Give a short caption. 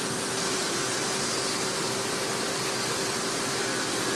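CNC milling machine cutting bevel gear teeth with an end mill: the spindle and cut make a steady hiss over a constant hum-like tone.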